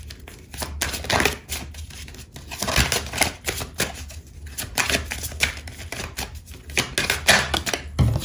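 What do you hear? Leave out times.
Tarot cards being handled and drawn from the deck, a run of short snaps and taps as cards are flicked and laid down on a marble tabletop.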